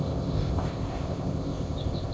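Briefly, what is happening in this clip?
A newly hatched quail chick peeping softly: short, high chirps that fall in pitch, in little runs of two to four, over the steady hum of the incubator, with a few faint clicks.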